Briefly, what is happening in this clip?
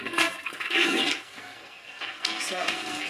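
Toilet flushing.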